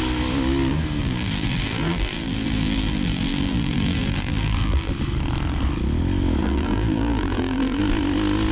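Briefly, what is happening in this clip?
Kawasaki KX450F's single-cylinder four-stroke engine at racing load, revving up and falling back again and again as the rider accelerates, shifts and rolls off.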